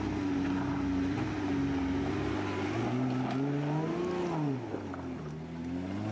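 Jeep Wrangler's engine revving up and down under load as it crawls through mud and over rock, its pitch rising and falling with the throttle. It eases off about four and a half seconds in, then revs up again near the end.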